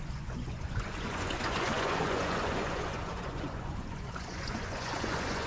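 Sea water washing and lapping at the shore, swelling a little about one and a half seconds in, over a low rumble.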